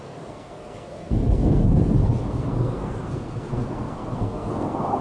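A thunderclap breaks about a second in, then rumbles on and slowly fades over steady rain.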